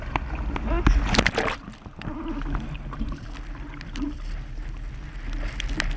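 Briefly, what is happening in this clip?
Water splashing and sloshing against a windsurf sail and board floating on the water while the sailor treads water beside the rig.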